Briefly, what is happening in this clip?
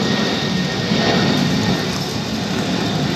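Jet noise of a Boeing 767-300F freighter's twin turbofan engines passing overhead.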